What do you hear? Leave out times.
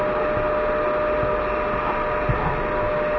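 Shop vacuum switched on.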